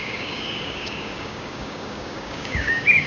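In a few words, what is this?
bird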